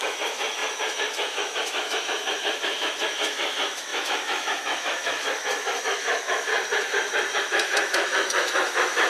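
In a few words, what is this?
model steam locomotive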